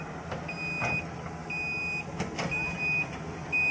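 Heavy vehicle's reversing alarm beeping, one high half-second beep about once a second, over the steady running of heavy diesel machinery. A sharp clank about two and a half seconds in.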